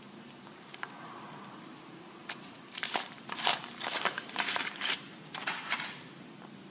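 Foil wrapper being peeled by hand off a chocolate surprise egg: a run of sharp crinkles and rustles lasting about three and a half seconds, starting a couple of seconds in, followed by a single click near the end.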